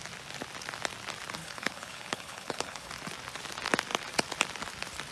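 Steady rain falling on a pasture, an even hiss scattered with sharp, irregular ticks of single raindrops striking close by.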